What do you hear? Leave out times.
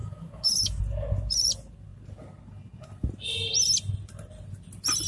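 Budgerigar chicks giving high-pitched begging chirps while a parent feeds them.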